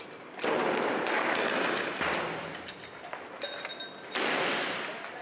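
Two loud bangs about four seconds apart, each with a long rolling echo that dies away over a second or more: shots of the tear gas being fired into the village.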